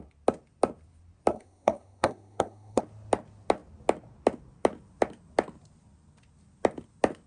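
Hammer pounding dried stingray on a wooden block: a steady run of sharp blows, about two or three a second, with a short pause about two-thirds through before the pounding resumes. The pounding tenderizes the dried fish.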